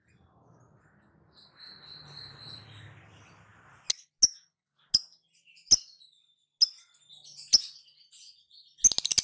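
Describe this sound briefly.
Lovebird 'ngekek': a few separate sharp chirps.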